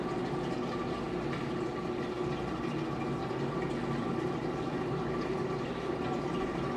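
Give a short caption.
Saltwater reef aquarium's pump and filter circulating water: a steady rush and trickle of moving water with an even hum underneath.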